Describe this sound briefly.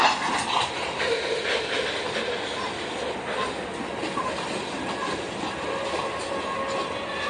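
Freight train cars rolling through a grade crossing, with wheels clacking over the rail joints and steel wheels squealing faintly on and off.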